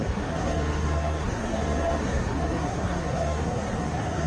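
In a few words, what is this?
machinery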